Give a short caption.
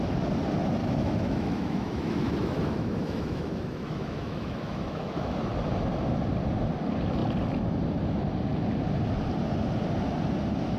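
Ocean surf washing in and out through shallow water, a steady rushing wash, with wind buffeting the microphone.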